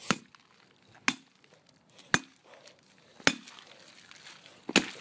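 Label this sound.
pumpkin smashing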